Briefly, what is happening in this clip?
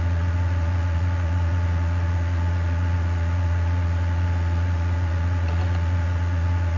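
Steady low electrical hum with thin higher tones over a faint even hiss, holding constant without change.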